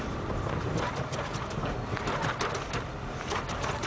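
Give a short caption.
The noise of a car heard from inside the cabin on the move: a steady low engine and road rumble, with a constant clatter of knocks and rattles over it.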